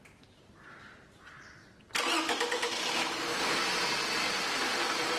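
A Toyota Caldina's two-litre 1AZ D-4 four-cylinder petrol engine is started about one and a half seconds in. The starter cranks briefly with rapid pulses, the engine catches within a second and settles into a steady idle.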